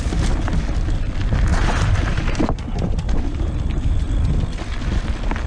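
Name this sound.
wind noise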